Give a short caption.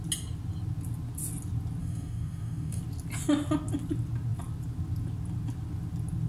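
A person eating with a metal fork from a china plate: light clicks of fork on plate and chewing over a steady low hum.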